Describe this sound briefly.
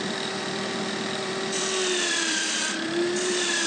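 Disc sander running.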